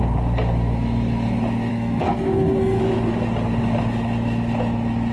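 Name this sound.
excavator engine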